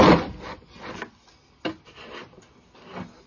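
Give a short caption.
A ratchet and socket loosening the oil tank drain plug on a Harley-Davidson Fatboy.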